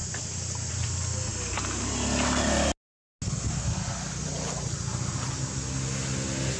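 A motor vehicle's engine humming steadily and growing louder toward about two and a half seconds in, over a constant high insect drone. The sound cuts out completely for half a second, then the engine hum and insects resume.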